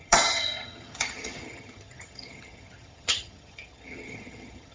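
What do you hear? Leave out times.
Eggs being cracked and separated over a stainless steel pot.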